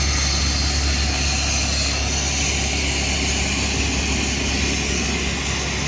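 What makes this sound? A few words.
pushback tractor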